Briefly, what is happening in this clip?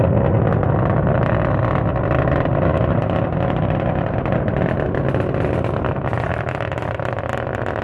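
Falcon 9 rocket's first-stage engines heard from afar during ascent: a loud, continuous rumble with ragged crackling, swelling and easing a little in strength.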